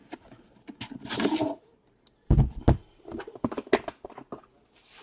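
The outer box is slid off a Panini Flawless aluminium briefcase with a sliding scrape, then set down with a heavy thump about two and a half seconds in. A run of light clicks and knocks follows as the case is handled.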